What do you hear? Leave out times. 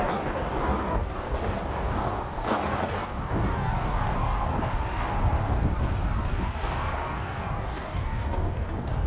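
Tyres of a Rivian R1T all-electric pickup rolling over a dirt and gravel trail: a steady rolling rumble with scattered sharp clicks of stones, and wind buffeting the microphone.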